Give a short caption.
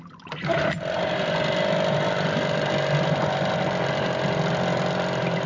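Small outboard motor running at idle with its idle speed screw turned up, a steady low hum.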